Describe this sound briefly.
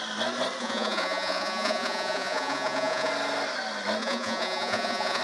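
Heavy truck's diesel engine working hard under load, bogged in deep mud.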